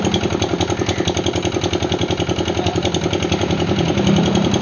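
Small engine-driven water pump running steadily at a constant speed with an even, rapid putter. It circulates water through the hoses into a borehole being drilled by hand.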